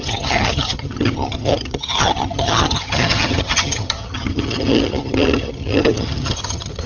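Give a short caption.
Close-miked biting and chewing of mouthfuls of crushed ice: a dense, continuous run of sharp crunches and crackles.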